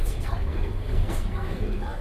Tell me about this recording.
in tram at tallinn main station balti jaam